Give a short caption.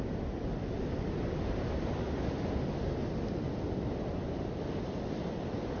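Sea surf washing against a rocky shore, with wind rumbling on the microphone.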